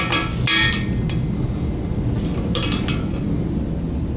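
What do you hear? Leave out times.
Sharp metallic clinks and knocks, about seven spread unevenly, some ringing briefly: a ratchet wrench with an Allen socket working on the oil sprayer nozzle bolts in a bare aluminium BMW N54 engine block.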